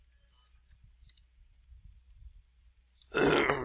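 A few faint keyboard taps over a low hum, then a man clears his throat loudly near the end.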